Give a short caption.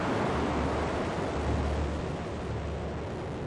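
Rocket motor of a Hwasong-15 intercontinental ballistic missile firing at liftoff: a loud, steady rush of noise that starts suddenly.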